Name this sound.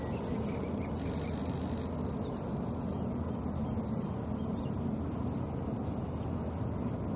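water splashing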